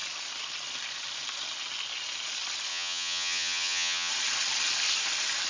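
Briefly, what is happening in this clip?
Pork loin steaks sizzling in a frying pan as their fat renders and they brown.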